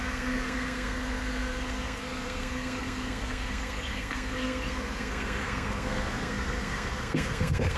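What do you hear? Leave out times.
A steady low hum.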